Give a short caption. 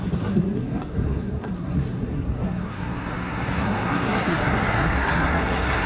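Strong wind buffeting the microphone in open country: a steady low rumble throughout.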